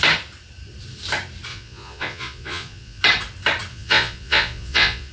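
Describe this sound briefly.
Kitchen knife chopping an onion small on a cutting board: irregular sharp knocks, some single and some in quick runs of several.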